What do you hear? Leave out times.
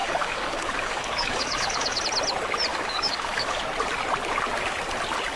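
Brook flowing steadily, a continuous trickle and rush of water.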